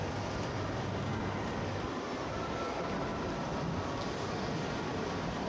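Steady, even rumble of shopping-mall ambience, with no distinct events standing out.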